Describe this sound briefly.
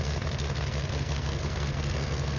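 Rolls-Royce Griffon 58 V12 aero engine running steadily with its propeller turning, a deep, even drone.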